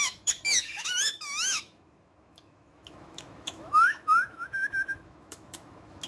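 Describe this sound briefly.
Indian ringneck parakeet chattering: clusters of short, high, warbling calls in quick succession.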